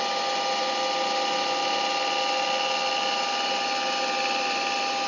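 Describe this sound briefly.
Metal lathe running at 280 RPM, its four-jaw chuck turning while a 32 mm boring bar with a carbide insert takes a facing cut to skim the chuck's height blocks flat.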